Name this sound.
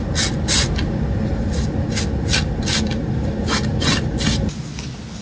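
brush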